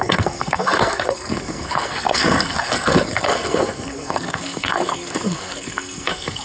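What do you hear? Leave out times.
Water splashing and sloshing as a mosquito net used as a fish trap is handled in shallow running river water, with irregular sharp splashes over the sound of flowing water.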